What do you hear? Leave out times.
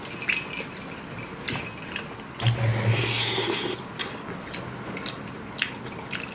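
Eating at a table: chopsticks clicking against plates and bowls, with mouth noises of chewing and a few louder clatters.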